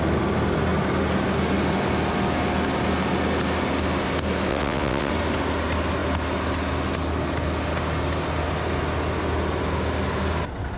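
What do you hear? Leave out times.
LeeBoy 8500 asphalt paver's diesel engine running steadily under load, a continuous loud drone.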